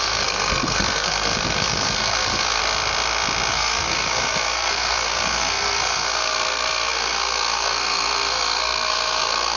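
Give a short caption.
Vauxhall Astra mk4 1.6-litre 16-valve petrol engine idling, heard close up in the engine bay, with the tapping and vibration noise that the owner calls weird and has not explained.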